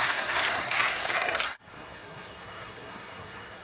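Tennis crowd applauding and clapping after a point. It cuts off suddenly about two seconds in, leaving a quieter, steady outdoor court murmur.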